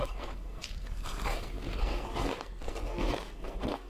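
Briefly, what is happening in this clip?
Close-miked biting and chewing of frost-coated ice: a dense run of dry, crisp crunches and crackles.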